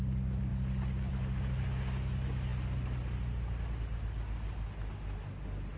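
Engines of a flybridge sportfishing boat running under way, a deep steady drone over the rush of its wake and churned water, fading as the boat draws away.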